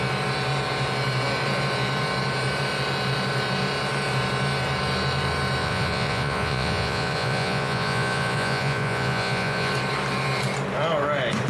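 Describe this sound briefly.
Handheld electric heat gun running steadily, its fan blowing hot air over the acrylic-painted PVC gauntlet to make the paint bubble up into a rough texture.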